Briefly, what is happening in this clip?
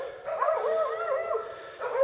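Hunting dogs baying a hog.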